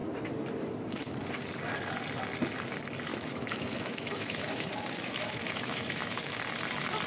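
Water gushing and splashing out of the open ends of plastic drip-irrigation pipes as a new line is flushed of dirt and cutting debris. It starts suddenly about half a second in and grows stronger a few seconds later, then runs steadily.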